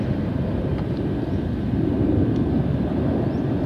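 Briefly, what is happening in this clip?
Distant jet engines of an AirAsia X airliner flying away overhead: a steady, wavering low rumble.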